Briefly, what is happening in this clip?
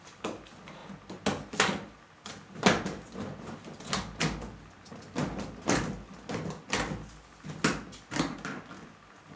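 Hard plastic panels of a five-tier plastic cabinet knocking and clicking against each other as they are fitted and pressed into place: a string of irregular sharp clacks.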